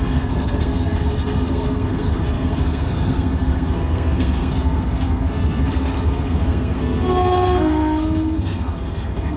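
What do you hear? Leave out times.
Diesel passenger train running at speed, heard from inside the carriage: a steady rumble of the engine and wheels on the rails, with a constant hum.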